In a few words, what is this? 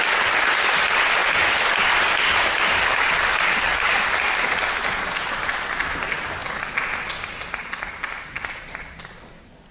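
audience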